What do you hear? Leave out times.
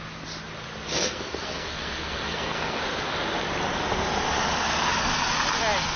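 A car passing on the street.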